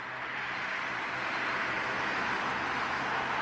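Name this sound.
ambient noise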